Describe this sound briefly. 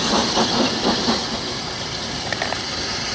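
Steam locomotive approaching under power, its regular exhaust beats growing louder.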